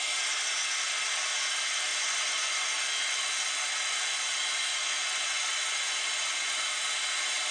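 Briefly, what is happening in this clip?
Metal lathe cutting a steel tube with a carbide insert.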